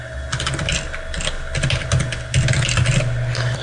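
Computer keyboard typing: a run of quick key clicks in irregular bursts, starting about half a second in, as a web address is typed out.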